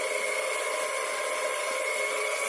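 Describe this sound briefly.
Small benchtop metal lathe running while a drill bit in the tailstock chuck bores lengthwise into a wooden dowel.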